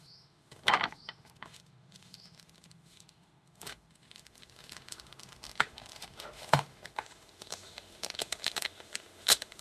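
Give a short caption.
Baking paper crinkling and tearing as it is handled and peeled away from set jelly, with a run of sharp clicks and crackles.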